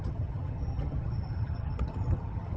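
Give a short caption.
Outdoor ambience: a steady low rumble.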